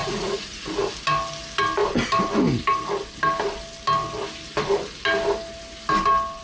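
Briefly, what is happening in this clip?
Smoked sausage sizzling as it browns in a metal pot while being stirred.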